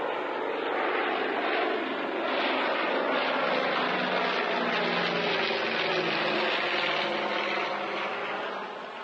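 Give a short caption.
Propeller-driven firefighting aircraft flying past over a wildfire.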